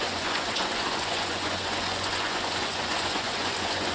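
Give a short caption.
Steady rain falling, an even hiss that holds at the same level throughout with no breaks.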